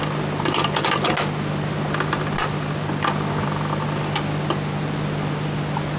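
Dansette record player's auto-changer going through its change cycle: a cluster of light mechanical clicks about a second in, a louder clunk about two and a half seconds in as the record drops, then a few faint clicks, over the steady low hum of the running turntable.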